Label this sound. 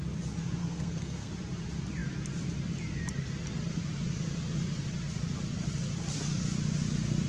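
motor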